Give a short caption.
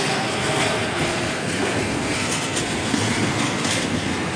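Double-stack container well cars of a freight train rolling past: a steady rumble and clatter of steel wheels on the rails, with brief high-pitched wheel squeals several times.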